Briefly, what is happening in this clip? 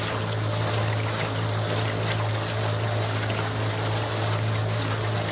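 Outboard motor of a following launch running steadily, a constant low drone, over wind and choppy water splashing against the hull.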